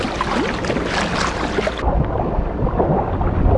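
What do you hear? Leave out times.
Kayak paddle strokes dipping and splashing, with water washing and slapping against the hull of a sea kayak moving through choppy open water.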